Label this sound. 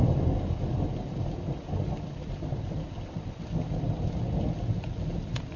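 thunder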